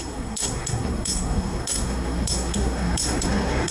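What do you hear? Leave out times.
A spanner used as a hammer tapping on a steel rod.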